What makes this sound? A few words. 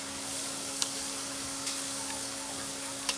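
frying food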